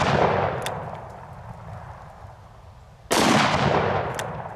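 Magnum Research BFR single-action revolver in .30-30 Winchester being fired. The report of a shot fired just before fades away at the start, and a second shot goes off about three seconds in, its report rolling away over the next second. A short sharp click comes about a second after each shot.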